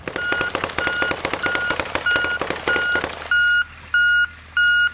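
Rapid automatic gunfire in long bursts, stopping about three and a half seconds in, over the steady beeping of a military truck's reverse alarm at about two beeps a second.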